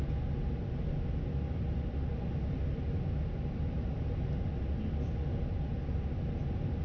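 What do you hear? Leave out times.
Steady cockpit rumble of an Airbus A320 taxiing and turning onto the runway for departure, with faint steady hums over it.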